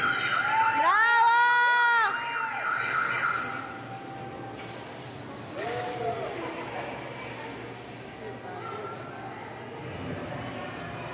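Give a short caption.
Indoor amusement-centre din.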